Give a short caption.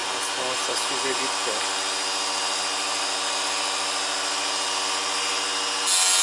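Mini wood lathe's small DC motor switched on and running with a steady whine. A small hand chisel scrapes the spinning fir blank in repeated bouts of cutting.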